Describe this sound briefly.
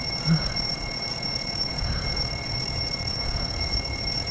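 Twin-bell alarm clock ringing continuously with a high, steady tone.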